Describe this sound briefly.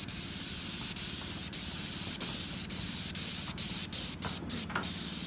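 High-pressure paint spray gun on a long wand, spraying paint onto corrugated metal roof sheeting with a steady high hiss that swells and fades as the wand sweeps.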